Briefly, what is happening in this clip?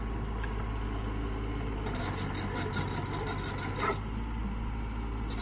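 Yanmar 3T84 three-cylinder diesel of a Yanmar YTB1400 mini excavator running steadily as the machine works.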